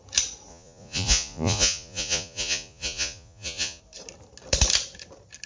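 SKILFUL 7-speed rapid-fire bicycle trigger shifter being worked by hand: a string of sharp, irregularly spaced ratchet clicks as the levers index it through the gears.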